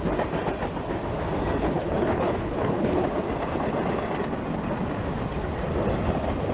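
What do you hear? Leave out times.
Freight train of autorack and covered hopper cars rolling past at speed: a steady rumble and clatter of wheels over the rails.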